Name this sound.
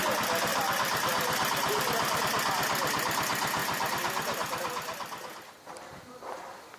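motor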